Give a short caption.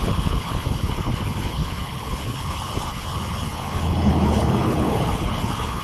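Highway traffic passing close by, vehicles going by one after another with a swell as each one passes.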